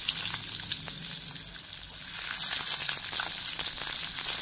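Masala-stuffed green chillies frying in hot oil as they are laid in one by one: a steady sizzle with scattered crackles and pops.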